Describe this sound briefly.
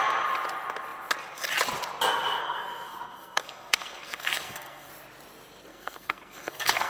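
Hockey stick shooting pucks on indoor ice: a string of sharp cracks as the blade strikes the pucks and the pucks hit the boards or net. Each crack trails off in the rink's echo.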